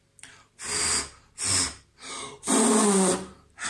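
A man blowing puffs of air from his mouth onto his flexed biceps: four separate breathy blows, the last the longest and loudest.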